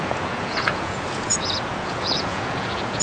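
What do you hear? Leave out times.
Outdoor ambience.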